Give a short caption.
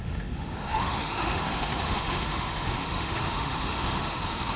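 Axial SCX10 1/10-scale RC crawler's electric motor and gearbox whining under load as it claws up loose sand.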